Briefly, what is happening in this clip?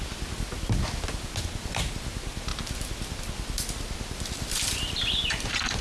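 Scattered knocks and clicks from an angler moving and handling gear on the deck of an aluminium bass boat.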